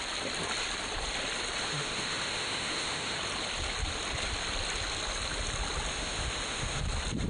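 Shallow creek water rippling and splashing over rocks in a steady rush. Near the end, wind buffets the microphone with a loud low rumble.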